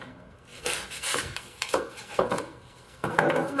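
Floral foam blocks being handled against a plastic pot and their plastic wrapping crinkling as it is peeled off: several short rustles and scrapes, the loudest about a second in and near the end.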